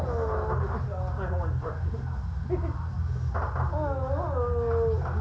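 A person's wordless, drawn-out voice sounds, the pitch rising and falling, with a long one from about four to five seconds in, over a steady low hum.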